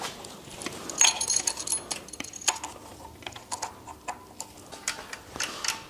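Irregular metallic clinks and rattles of a steel timing chain and hand tools being handled while a new timing chain is fitted around the engine's sprockets and guides; a few of the clinks ring briefly.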